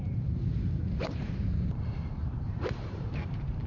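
A golf club striking a ball on a tee shot, heard as a sharp crack. There is another short crack about a second and a half before it, over a faint low rumble.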